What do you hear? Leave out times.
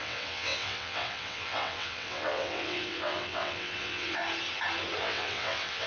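Chopped onions sizzling as they fry in hot mustard oil in a small pan.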